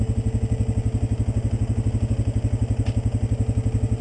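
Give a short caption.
Polaris Sportsman 400 ATV's single-cylinder four-stroke engine idling close by.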